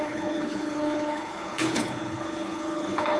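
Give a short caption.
Hydraulic workshop press's pump motor running with a steady hum.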